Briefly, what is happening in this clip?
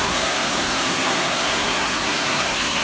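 Small waterfall: white water tumbling over boulders into a pool, making a steady, even rush of noise.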